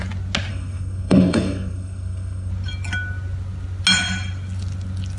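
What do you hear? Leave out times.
Hands working bun dough: a rolling pin knocking and tapping on a silicone baking mat in scattered soft knocks.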